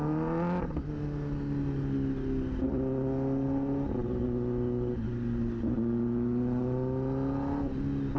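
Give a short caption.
Kawasaki ZX-10R's inline-four engine through a loud SC-Project aftermarket exhaust, pulling through the gears. The revs climb and break at each of several gear changes.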